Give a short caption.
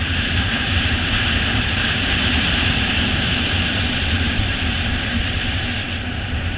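Wind rushing over a GoPro on a moving mountain bike, with the rumble of the tyres on asphalt underneath.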